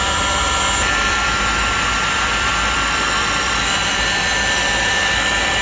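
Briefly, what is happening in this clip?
Wagner Power Stripper heat gun running steadily, its fan blowing hot air with a thin steady whine, as it shrinks heat-shrink tubing onto a battery cable's ring terminal.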